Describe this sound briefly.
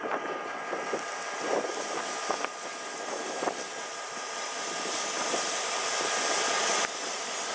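Illinois Central 9571 diesel locomotive idling steadily.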